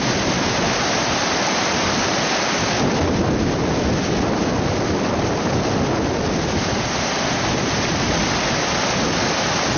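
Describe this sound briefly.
Mountain stream cascading over granite boulders: a steady, loud rushing of water.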